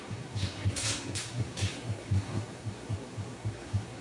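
A steady run of soft, low knocks, about four a second, with a few sharper clicks in the first second or two.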